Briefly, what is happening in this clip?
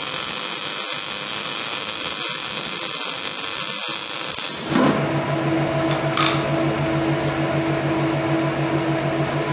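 MIG welding.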